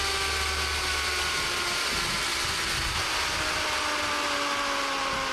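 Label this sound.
zipline trolley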